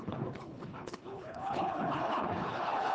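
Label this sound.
crowd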